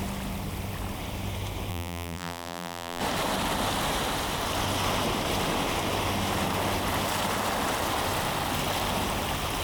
Knokke-Heist, Belgique - The sea
Quiet recording of the sea during the beginning of the low tide, in the hoopoe district of Knokke called Het Zoute.
15 November 2018, 09:00